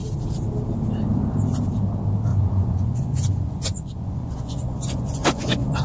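Empty plastic plant pots being handled and set on a plastic table: scattered light knocks and scrapes, with a sharper knock about five and a half seconds in, over a low steady hum.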